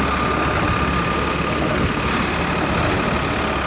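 Diesel tractor engines running steadily at low speed, with a thin steady whine over the drone.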